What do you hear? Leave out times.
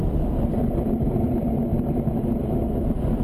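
Steady road and engine noise of a car cruising on a highway, heard from inside the cabin.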